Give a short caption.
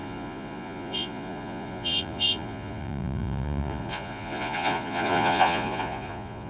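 Komatsu PC210 hydraulic excavator's diesel engine running steadily, with two stretches of gravel and stones rattling and scraping.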